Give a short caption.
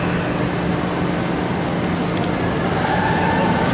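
SNCF Régiolis (B 84500 series) regional multiple unit approaching along the platform, its running noise growing steadily louder.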